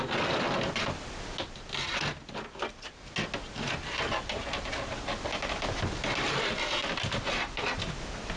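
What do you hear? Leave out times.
Plastic Hot Wheels track pieces being handled and fitted together on a tabletop: irregular clicking and clattering, in a few busier spells of plastic knocking.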